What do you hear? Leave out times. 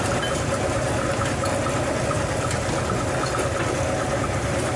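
Street-side ambience: a motorbike engine idling close by under the chatter of people at the tables.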